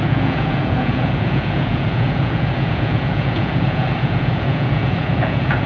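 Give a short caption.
Diesel engines of a Kobelco SK200 hydraulic excavator and a loaded dump truck running steadily while soil is loaded.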